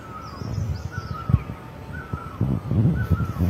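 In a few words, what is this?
bird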